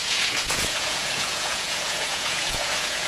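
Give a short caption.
Steady hissing noise, like rain or wind.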